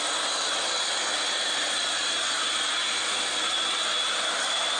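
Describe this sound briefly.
Heavily loaded Mercedes-Benz Axor tractor-trailer's diesel engine labouring up a steep climb, still short of the power to take it easily.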